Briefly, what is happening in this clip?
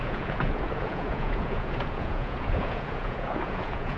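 Shallow rocky stream running steadily over stones, with a few faint clicks.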